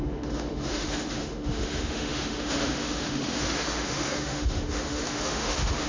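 Plastic bag rustling as takeaway tacos are unwrapped by hand, with a couple of soft knocks near the end, over a faint steady hum.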